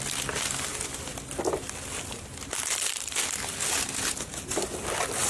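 Dry leaf litter crackling and rustling in irregular bursts as chanterelle mushrooms are picked from it, loudest about two and a half seconds in.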